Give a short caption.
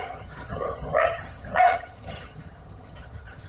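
Shetland sheepdog barking loudly and excitedly as she runs: about six sharp barks, four in quick succession, a pause.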